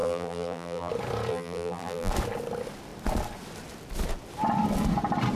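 Bull northern elephant seals calling. A steady, drawn-out call fades out about two and a half seconds in and a few sharp knocks follow. About four and a half seconds in, a bull starts a loud, pulsed, rhythmic call.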